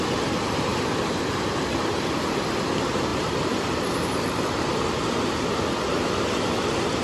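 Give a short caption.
Steady rush of fast-flowing river water.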